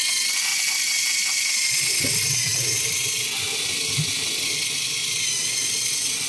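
Small LEGO electric motor driving a 9-to-1 gear reducer that works the owl model's wing-flapping linkage: a steady high whir of motor and plastic gears, with some low clatter from the mechanism around the middle. It cuts off suddenly just before the end.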